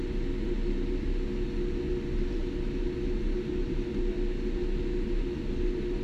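Steady cabin noise inside a Boeing 787 taxiing slowly after landing: a constant low rumble from the engines at idle and the airframe rolling, with a steady hum tone over it.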